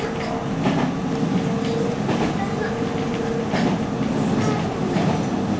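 313 series electric train running along the track, heard from the cab: a steady rumble of wheels on rail, with a light click about every second and a half and a steady tone that drops out and returns.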